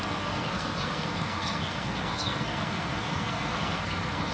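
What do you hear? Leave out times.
Steady rushing of the fast-flowing, flooded Mara River, with small birds chirping in short high calls at intervals over it.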